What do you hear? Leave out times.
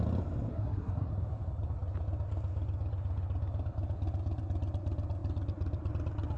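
Honda Rebel 1100 DCT's parallel-twin engine running steadily at low revs.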